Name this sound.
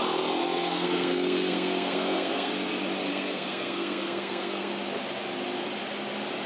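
vehicle engine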